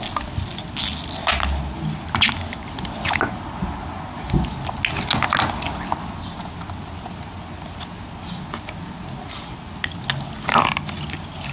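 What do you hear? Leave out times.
Slime being squeezed and handled close to the microphone: scattered sticky clicks and crackles in short spells, with a few sharp knocks.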